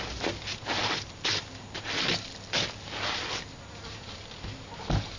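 Garden shovel scraping and scooping damp soil among leaf litter, in a run of short rustling scrapes, with a sharp knock near the end.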